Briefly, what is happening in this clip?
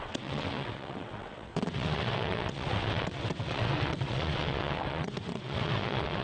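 Daytime aerial fireworks: a dense barrage of shells bursting overhead, many sharp bangs one after another over a constant crackling din.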